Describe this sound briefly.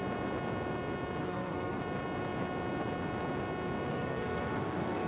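Parrot Disco fixed-wing drone's electric motor and propeller running flat out, recorded on board. It gives a steady buzzing whine that does not change in pitch, over a steady rush of air.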